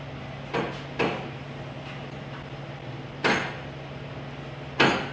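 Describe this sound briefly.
Six sharp knocks, some in quick pairs, each with a short ring, over a steady low hum.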